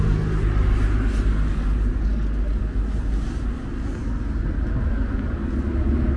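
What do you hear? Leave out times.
A cat purring close to the microphone, a steady low rumble.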